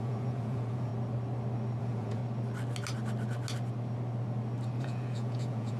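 Light clicks and taps from a makeup brush and eyeshadow palette being handled, a quick cluster about two and a half seconds in and a few fainter ones near the end, over a steady low hum.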